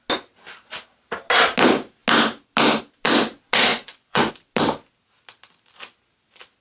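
A hammer tapping on a scored quarter-inch glass mirror to try to run the break along the score line. There is one tap, then a quick series of about nine sharp strikes at roughly two a second, then lighter taps that fade out near the end.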